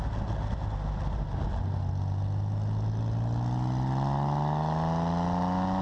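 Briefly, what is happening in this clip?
Exhaust of a 1965 Chevrolet Corvair's air-cooled flat-six, heard close to the tailpipe while driving.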